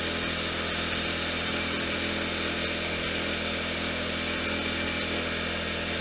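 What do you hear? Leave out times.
Lawn tractor engine running steadily under way, an even drone.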